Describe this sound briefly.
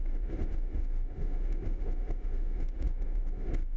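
Yamaha off-road vehicle's engine running steadily as it is driven over a rocky dirt trail, a constant low rumble broken by frequent short knocks and rattles from the bumps.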